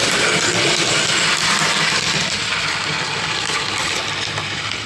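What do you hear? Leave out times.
HO-scale model railcar running along the layout track: its small electric motor whirs steadily with many light clicks from the wheels on the rails.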